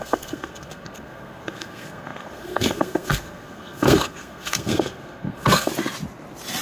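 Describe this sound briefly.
A wild boar moving about close by: irregular footsteps, knocks and short rustling noises.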